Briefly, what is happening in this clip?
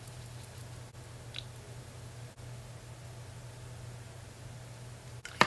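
A steady low hum.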